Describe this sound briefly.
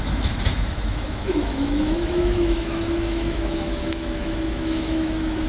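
The low rumble of a departing Class 185 diesel multiple unit fades away.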